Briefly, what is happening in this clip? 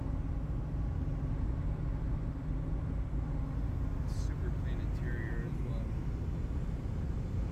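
Interior cabin noise of a 1996 Ford Thunderbird cruising at highway speed: a steady drone of engine, tyre and road rumble.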